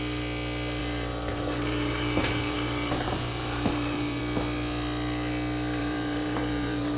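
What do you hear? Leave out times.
Vibratory pump of a De'Longhi Stilosa EC260 espresso machine buzzing steadily as it runs water through during the first-use rinse, with a few faint ticks.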